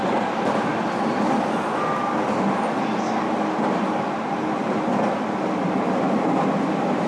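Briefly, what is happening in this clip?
Steady interior running noise of a JR Kyushu 305 series electric multiple unit, heard from inside one of its motor cars as the train runs between stations.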